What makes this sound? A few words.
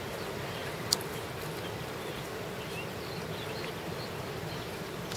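ambience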